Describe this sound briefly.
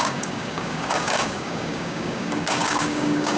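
Light plastic clicks and taps from a replacement keyboard being handled and pressed into place in a Gateway NV53 laptop's deck. The clicks are scattered.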